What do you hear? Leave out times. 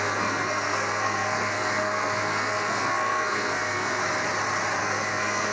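Zillertalbahn diesel railcar running steadily: a constant engine hum under steady running noise.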